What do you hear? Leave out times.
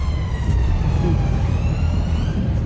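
Volvo B9TL double-decker bus running, heard from inside, with a steady low rumble.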